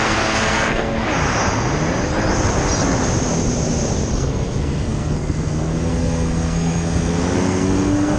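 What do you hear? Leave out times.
2000 Sea-Doo GS personal watercraft's two-stroke engine running under way on the water.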